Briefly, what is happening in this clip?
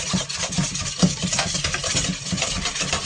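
Wire whisk beating an oil, vinegar and mustard dressing in a stainless steel bowl.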